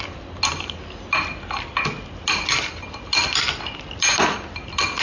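A metal spoon and a plastic spoon tossing peanut masala in a glass bowl, clinking against the glass in irregular, sharp taps with a brief ring, two or three a second at the busiest.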